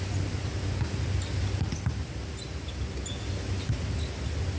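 A volleyball being struck by players' hands during a rally: four sharp slaps, about a second in, two close together near two seconds, and one near four seconds, over a steady low rumble.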